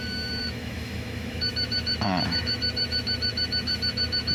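Rear parking sensor beeper in a Daihatsu Terios, switched on with reverse gear and the reversing camera: one long beep, then a rapid steady string of short beeps, about seven a second, which signals an obstacle close behind the car. A short falling sound about one and a half seconds in.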